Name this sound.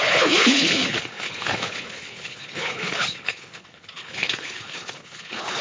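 tent fabric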